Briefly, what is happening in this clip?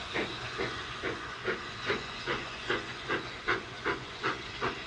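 A GWR Modified Hall two-cylinder 4-6-0 steam locomotive pulling away under load. A hiss of steam comes first.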